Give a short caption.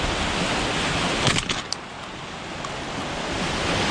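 Small waves lapping on a pebble beach, with wind on the microphone.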